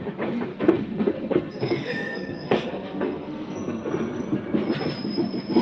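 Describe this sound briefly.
Wheels of a moving passenger train clattering over the points and diamond crossings of a multi-track junction, with quick irregular knocks and a high metallic wheel squeal.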